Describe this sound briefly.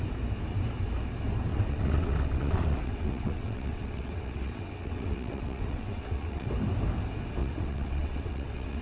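Seoul Metro 2000-series electric train running along the rails, heard from inside the carriage: a steady low rumble of wheels on track that swells and eases a little.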